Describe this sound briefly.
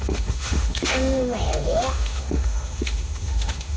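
Small scattered clicks and crunches of people eating grilled chicken feet by hand.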